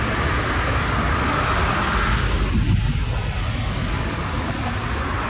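Steady vehicle engine and traffic noise with a low hum.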